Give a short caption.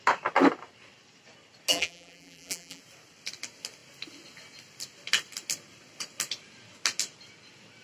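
Metal spatula knocking and scraping against a metal kadai as whole fennel and cumin seeds are stirred in oil.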